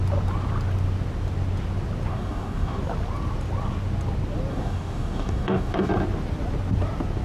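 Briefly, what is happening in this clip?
A few sharp knocks on a fishing boat's deck and hull as a hooked fish is brought aboard.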